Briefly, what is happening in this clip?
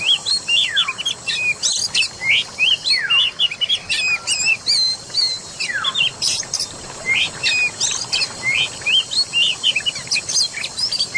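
A dense chorus of songbirds chirping and whistling in quick succession, with several whistles that drop steeply in pitch, over a steady high hiss.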